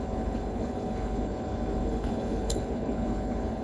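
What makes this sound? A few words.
hum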